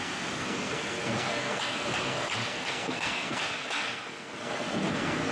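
Avocado pitting machine running with a steady hiss. From about one and a half seconds in comes a run of sharp knocks, roughly three a second, which dies down briefly near the end.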